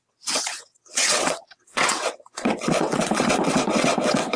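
Wooden spoon stirring thick fudge in a stainless steel saucepan, scraping the bottom and sides. A few separate strokes come first, then from a bit past halfway a fast, continuous run of scraping.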